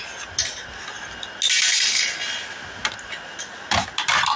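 Soft clicks and clatter of plastic toys and small pieces against a glass tabletop, with a brief rustle about one and a half seconds in and a quick run of clicks near the end.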